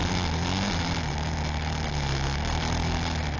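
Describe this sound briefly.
Off-road motorcycle engine heard on board, running under load, its pitch rising and falling again and again as the throttle opens and closes and gears change, over a steady rushing noise.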